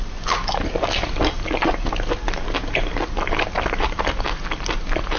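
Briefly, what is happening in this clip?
Close-miked crackling and crunching of large raw shrimp shells being peeled and pulled apart by hand, mixed with chewing. The clicks come irregularly.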